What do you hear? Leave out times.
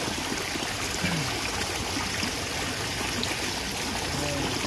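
Small stream running with a steady trickling rush of water.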